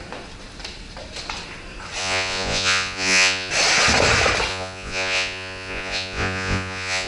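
Dalmatian puppies scuffling and playing on a wooden floor: rustling, loudest midway, with a few light taps of paws.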